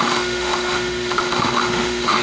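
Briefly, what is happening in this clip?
Irregular soft rustling and handling of papers spread on a carpeted floor, over a steady electrical hum.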